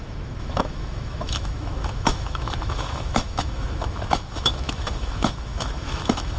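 A knife hacking at the woody stem of a sapling: six sharp chops about a second apart.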